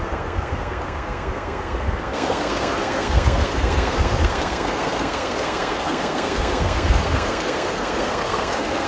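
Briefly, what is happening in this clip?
River water flowing and rushing steadily.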